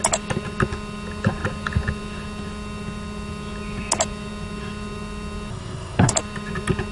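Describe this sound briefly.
Computer keyboard keys being typed in short, scattered runs of clicks with pauses between them, over a steady electrical hum.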